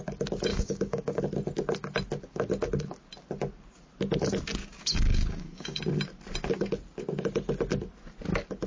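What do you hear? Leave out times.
Great tits and blue tits pecking at fat balls and landing on a ceramic plate close to the microphone: a dense, irregular run of quick taps and thuds.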